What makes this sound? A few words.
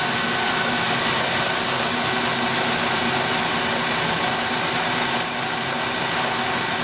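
metal lathe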